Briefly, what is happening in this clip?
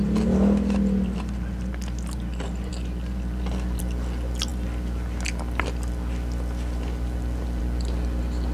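Close-miked crunching and chewing as crisp chips and a burger are bitten and eaten.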